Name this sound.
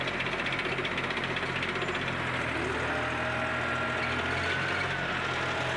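tractor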